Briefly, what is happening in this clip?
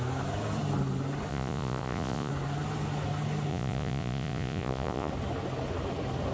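Sandrail dune buggy's engine running as it drives over the sand, its pitch rising and falling with the throttle, under a steady rush of wind through the open cage.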